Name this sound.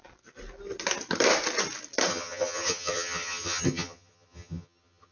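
shrink wrap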